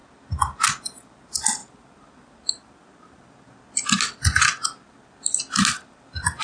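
Clicks and taps from a computer mouse and keyboard, some with a dull knock, in small clusters every second or two.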